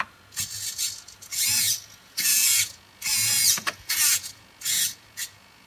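Hobby servo motors in an InMoov robot head moving the eyes up and down. They whine in about seven short bursts of roughly half a second each, some sliding in pitch, with a couple of sharp clicks.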